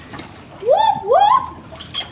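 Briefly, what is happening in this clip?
A child shouting.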